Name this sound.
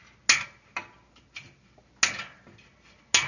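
wire cutters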